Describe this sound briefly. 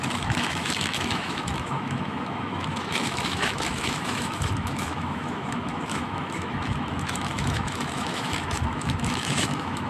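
Crinkling and crackling of a thin plastic wrapping bag as a plastic football is unwrapped and handled close to the microphone.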